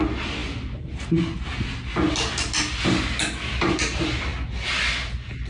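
Pencil writing on a paper worksheet on a desk: a run of short, irregular scratching strokes with a few light taps.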